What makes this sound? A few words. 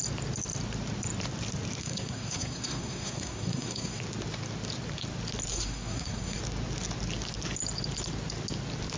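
cat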